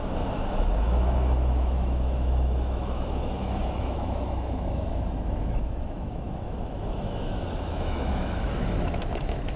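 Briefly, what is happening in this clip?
City road traffic, with cars passing steadily.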